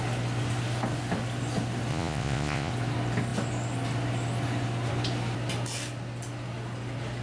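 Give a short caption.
A steady low machine hum, with scattered light clicks and clatter over it.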